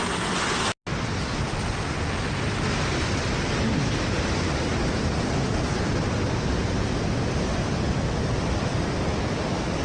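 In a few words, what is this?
water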